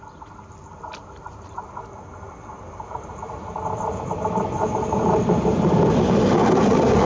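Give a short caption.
Francilien (Z 50000) electric multiple unit approaching and running past across a level crossing.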